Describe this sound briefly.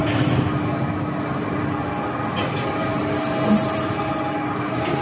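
Electric hybrid servo press brake running, its servo-driven hydraulic pump giving a steady hum with held whining tones while the ram travels. A few sharp clicks come in over the running noise.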